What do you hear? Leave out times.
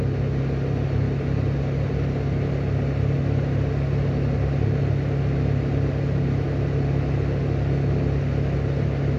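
Airflow Style 3 exhaust fan running steadily with its grille off: a constant low motor hum under an even whoosh of moving air.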